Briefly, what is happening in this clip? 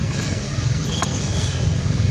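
A young monkey giving a few short, high-pitched squeaks over a steady low rumble.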